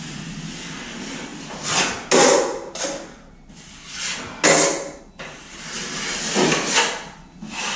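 A metal drywall knife scraping and wiping joint compound over paper drywall tape at a wall joint, in a series of short scraping strokes.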